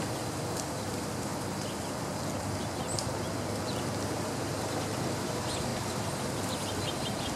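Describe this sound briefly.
Outdoor ambience.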